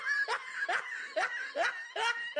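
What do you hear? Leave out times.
A person laughing hard: one long held note.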